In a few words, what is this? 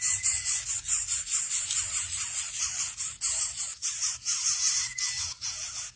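hiss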